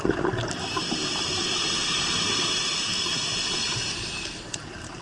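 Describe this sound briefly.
Scuba diver breathing through a regulator, heard underwater. Three slow breath cycles: each starts with a hiss as the diver inhales.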